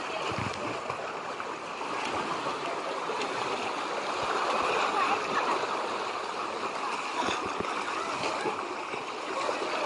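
Seawater sloshing and splashing against shoreline rocks, with swimmers splashing in the water: a steady rush of moving water.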